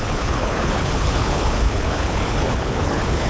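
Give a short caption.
Loud, steady rush of water churning out of a dam's release outlet into the spillway channel.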